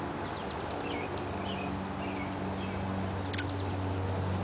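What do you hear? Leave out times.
Old English Sheepdog chewing raw chicken on the bone, with a few sharp cracks, over birds chirping and a low steady hum that fades in and out.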